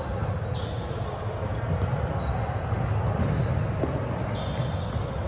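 Indoor volleyball play on a hardwood gym court: sneakers squeaking several times as players shift, with a couple of sharp knocks of ball or feet, over a steady low rumble of the large hall.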